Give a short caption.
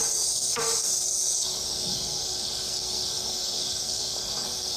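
Small hammer tapping steel pins down through the holes of a knife's handle scales.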